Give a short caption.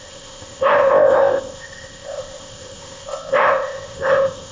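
A dog barking off and on: single barks and short runs, about a dozen in all.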